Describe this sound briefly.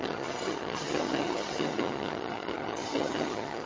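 A level-crossing warning bell ringing.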